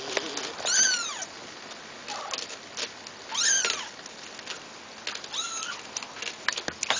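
Month-old Maine Coon kittens mewing, about four high-pitched cries that rise and fall, with faint taps between them. They are crying for food: still hungry after being fed.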